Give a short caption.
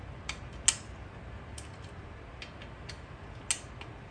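Torque wrench and socket on cam cap bolts: a dozen or so sharp, scattered metal clicks as the bolts are brought up to 35 inch-pounds in a criss-cross pass.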